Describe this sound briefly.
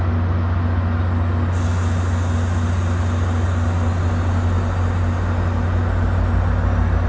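Metra diesel locomotive running with a steady low engine hum at the platform, with a few short hisses of air.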